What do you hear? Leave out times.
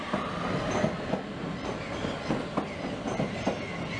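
Oslo Metro MX3000 train running alongside the platform: a steady high whine over the running noise.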